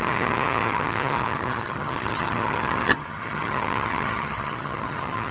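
Steady rushing noise of distant vehicles. A single sharp click comes about two and a half seconds in, where the recording is cut.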